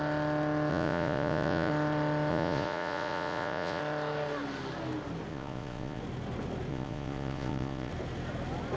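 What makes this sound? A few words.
fire pump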